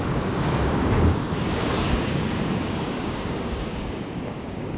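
Ocean surf washing against the shore: a wave swells and breaks about a second in, then eases to a steady wash, with wind buffeting the microphone.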